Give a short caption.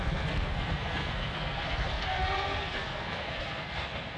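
Class 35 Hymek diesel-hydraulic locomotive hauling a passenger train past.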